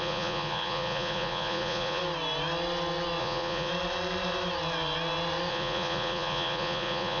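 DJI Phantom 3 quadcopter's motors and propellers buzzing steadily in flight, the pitch wavering slightly up and down as the motors adjust speed.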